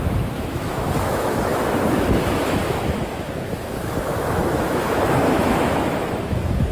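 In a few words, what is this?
ocean waves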